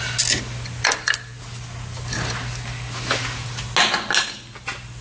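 Metal clunks and clinks as a large four-piston Brembo brake caliper is worked over the brake rotor and onto the knuckle: a few sharp knocks, the loudest about a second in and again near four seconds, over a steady low hum.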